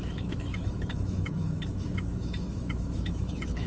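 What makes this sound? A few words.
turn signal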